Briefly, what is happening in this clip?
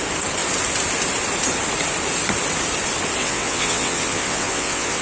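Steady rain falling: an even hiss, with scattered sharp ticks here and there.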